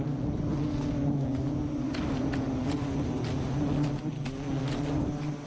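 Dense, steady buzzing of a giant honey bee (Apis dorsata) colony in flight around its exposed comb, close to the microphone. A few sharp clicks cut through it about two seconds in and again about four and a half seconds in.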